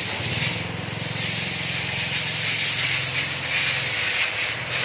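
A motorcycle engine running low and fading away as the bike pulls off, under a steady high hiss.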